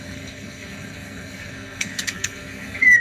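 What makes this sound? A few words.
songbird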